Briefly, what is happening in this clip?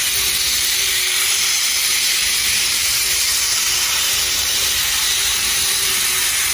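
N scale Intermountain model locomotive and Micro-Trains/Atlas cars running laps on Kato Unitrack: a steady hiss of the small motor and the wheels on the rails, with a faint hum.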